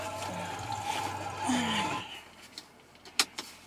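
Inside a car, a seatbelt is drawn across the chest while a steady low hum runs for about two seconds and then stops. Two sharp clicks follow near the end, the second one louder.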